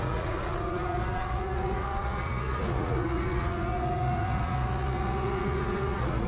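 Lamborghini Aventador SV's V12 with a full catless exhaust accelerating hard, heard from inside the cabin: the engine note climbs steadily, drops at an upshift about two and a half seconds in, then climbs again to another upshift near the end.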